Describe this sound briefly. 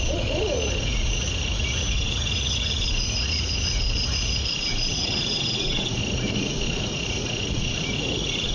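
Night insects calling in woodland: steady high trills and pulsing chirps.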